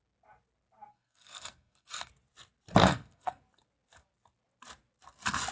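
Glue-and-shaving-gel slime being kneaded and slapped by hand on a tabletop: a run of short thumps and slaps. The loudest comes about three seconds in and another cluster near the end.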